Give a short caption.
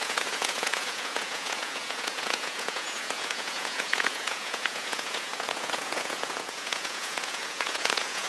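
Steady rain falling, a continuous hiss of drops.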